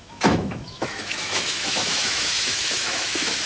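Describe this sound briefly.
A few sharp knocks and thuds.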